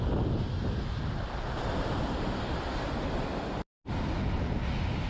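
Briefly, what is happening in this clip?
Storm wind buffeting the microphone with a heavy low rumble, over the rush of Baltic Sea surf breaking on the shore.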